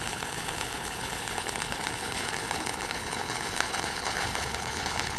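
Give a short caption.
Stick-welding (SMAW) arc crackling and sizzling steadily as a coated electrode runs a weave cap bead vertically up a steel plate.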